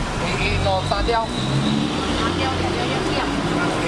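Busy street ambience: nearby people talking over a steady low rumble of traffic.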